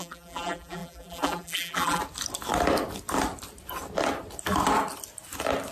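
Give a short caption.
Close-miked biting and chewing of crunchy roasted grey pieces.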